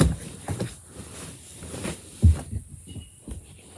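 A few soft, irregularly spaced low thuds on the floor, the loudest about two and a half seconds in, from a child moving on hands and knees across the floor toward the phone.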